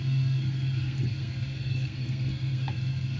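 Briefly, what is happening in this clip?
A steady low mechanical hum runs throughout, with light clicks from a wiring harness being handled.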